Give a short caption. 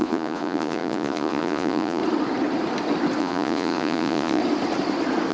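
Ride-on miniature railway train rolling along the track, a steady rumble of wheels on rail with occasional clicks.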